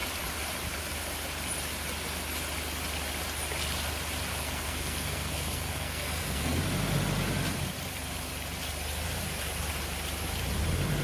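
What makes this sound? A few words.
SUV engine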